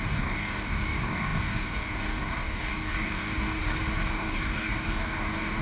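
Jet ski engine running steadily at speed, with a constant drone, while wind buffets the microphone and water rushes past the hull.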